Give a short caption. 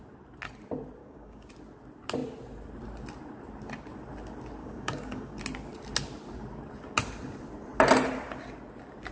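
Small clicks and scrapes of a screwdriver tip picking at the glued edge of a Wharfedale Diamond 9.1 woofer cone while the old rubber surround is peeled away. Sharp clicks are scattered throughout.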